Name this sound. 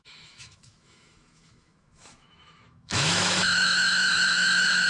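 food chopper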